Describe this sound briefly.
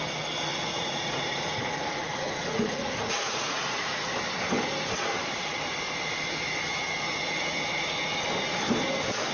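Roll forming machine running: a steady mechanical whir and hiss with high whining tones, broken by a few short clicks.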